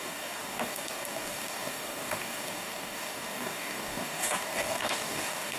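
Scattered small, sharp clicks and taps as an mSATA-to-IDE adapter circuit board is handled and pressed into place, the loudest one late on.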